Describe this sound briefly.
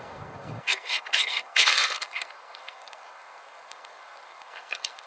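A cluster of short clinks and knocks from objects being handled.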